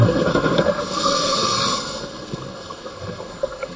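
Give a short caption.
Scuba diver breathing through a regulator underwater: a short hiss on each inhale.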